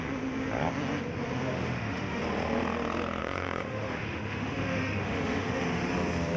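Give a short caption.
Several MX1 motocross bikes racing, their engines revving up and dropping back as the riders work the throttle through the track, the pitches overlapping and rising and falling.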